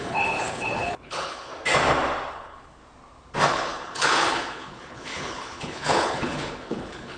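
Public restroom doors and a toilet stall door swinging and banging shut several times, each bang echoing off the tiled room.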